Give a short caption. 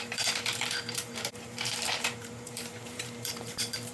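Loose motorcycle roller drive chain clinking and rattling as it is pulled link by link off the sprocket and through the frame.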